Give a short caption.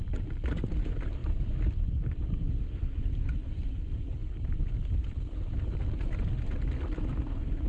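Wind rushing over the camera microphone, with the rattling and knocking of a mountain bike riding fast over a rocky trail.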